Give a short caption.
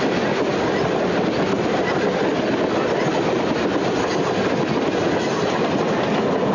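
Freight cars (tank cars and covered hoppers) of a long mixed train rolling past close by: a loud, steady rumble and clatter of steel wheels on the rails.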